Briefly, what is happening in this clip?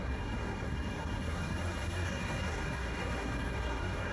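City street traffic.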